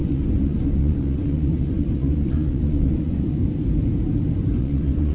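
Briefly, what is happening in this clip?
Steady low rumble of an NJ Transit Comet V passenger coach running at speed, heard from inside the car, with a few faint ticks over it.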